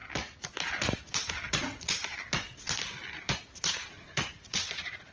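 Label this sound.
clicks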